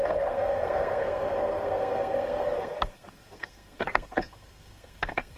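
A steady rushing noise stops suddenly about three seconds in. It gives way to sharp, irregular knocks of iron stonemason's tools striking sandstone, about two or three a second.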